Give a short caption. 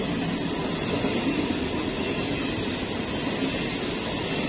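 Electric regional passenger train passing through a station at speed without stopping.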